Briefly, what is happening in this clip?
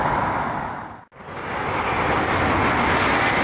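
Jet airliners on approach and landing.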